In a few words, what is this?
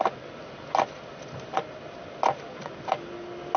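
craft handling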